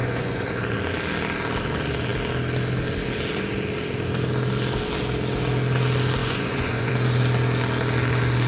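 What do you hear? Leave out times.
Farm tractor's diesel engine at full load, pulling a weight-transfer sled.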